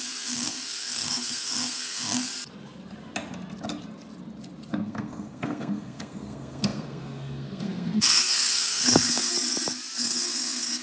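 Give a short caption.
Angle grinder with an abrasive disc grinding a steel hammer head: a high whine with a grinding hiss, the motor pitch dipping and recovering again and again as the disc bites into the metal.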